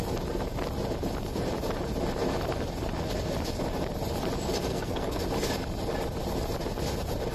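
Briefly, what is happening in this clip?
Wind rushing over the microphone at an open coach door of a fast-moving passenger train, over the steady running noise of its LHB coaches on the rails, with faint irregular clicks.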